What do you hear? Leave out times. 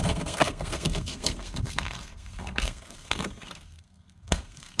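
Cracked laminated car windshield crunching and crackling as it is hacked and pushed out from inside with an Ontario SP-53 bolo knife.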